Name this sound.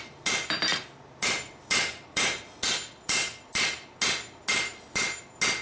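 hammer and anvil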